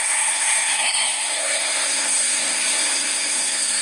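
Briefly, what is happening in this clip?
A few light clicks.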